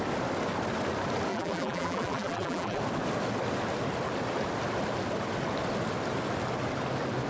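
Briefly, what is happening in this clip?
Brook rushing over and between boulders in a rocky stream bed.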